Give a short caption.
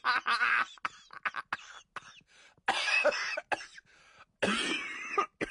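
Repeated coughing.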